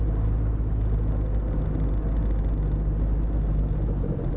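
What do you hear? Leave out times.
Mitsubishi Eclipse GSX's turbocharged four-cylinder engine, heard from inside the cabin at speed, over steady tyre and wind noise.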